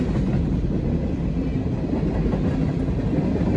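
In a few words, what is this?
freight train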